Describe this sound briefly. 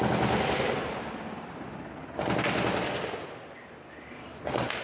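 Bursts of automatic gunfire, four in all.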